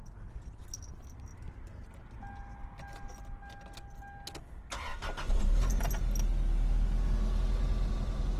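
Keys jingling and clicking at the ignition of a 1996 Toyota Estima Lucinda, then a steady dashboard warning tone for about two seconds. A little past halfway the starter cranks briefly and the 2.4-litre four-cylinder engine catches and settles into a steady idle.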